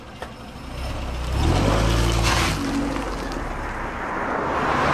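Motor vehicles passing close by on a road. One goes by loudly about two seconds in, with a steady low engine hum under the tyre noise, and another approaches and swells near the end.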